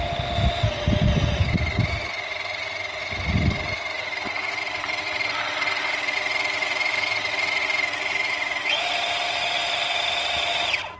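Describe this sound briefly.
HG P402 RC crawler's electric motor and gearbox whining steadily as it drives through snow.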